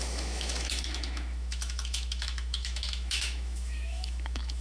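Computer keyboard typing: an irregular run of key clicks lasting about three seconds, with a sharper stroke near the start and another near the end.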